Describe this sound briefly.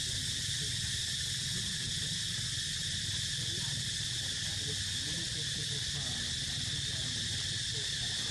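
Steady chorus of insects: a continuous high-pitched buzz holding a few even tones, over a faint low rumble.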